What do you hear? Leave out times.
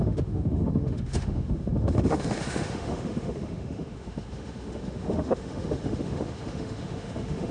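1975 International Harvester Loadstar 1800 farm truck's engine running steadily.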